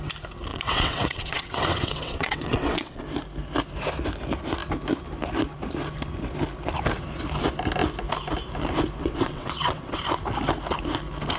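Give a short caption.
Close-up biting and chewing of a chunk of packed crushed ice: a dense run of crisp crunches and crackles.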